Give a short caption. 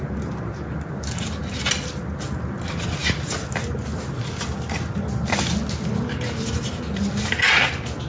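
Kitchen knife cutting raw chicken breast into chunks on a plastic cutting board.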